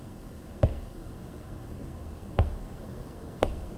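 Apple Pencil tip tapping on an iPad Pro's glass screen: three light, sharp taps spaced irregularly, as folders and the save button are selected.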